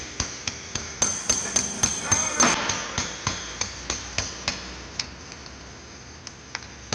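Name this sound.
hammer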